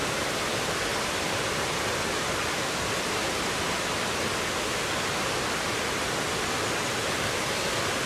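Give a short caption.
Mountain stream rushing over boulders in a small waterfall: a steady, even rush of water.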